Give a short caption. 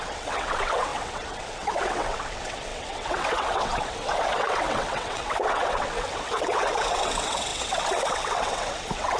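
A person wading through a shallow river.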